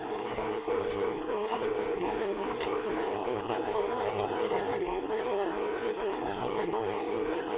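Steady electrical hum with hiss on the broadcast audio line: one strong steady tone with a few fainter ones above it, unchanging throughout.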